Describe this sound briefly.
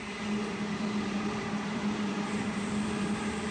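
Sydney Trains double-deck electric train approaching and running through the station at speed.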